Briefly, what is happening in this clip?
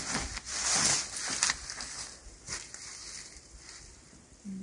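Footsteps crunching through dead bracken, with dry fronds rustling.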